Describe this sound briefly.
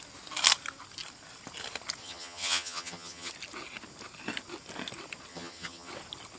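People eating crispy food with their hands, crunching and chewing, with scattered short crackling bites.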